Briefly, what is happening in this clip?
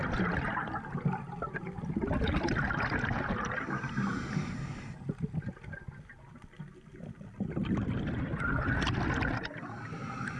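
Underwater scuba breathing through a regulator.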